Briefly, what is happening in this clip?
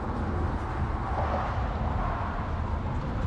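Road traffic on the bridge roadway: cars driving past close by, a steady traffic noise.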